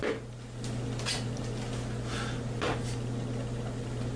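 A few short taps and handling noises as pancakes are set down and stacked on a plate, the loudest just after the start, over a steady low hum.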